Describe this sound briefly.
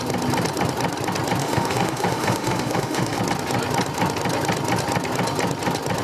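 Vintage stationary engine running steadily, with a dense, even mechanical clatter of rapid knocks.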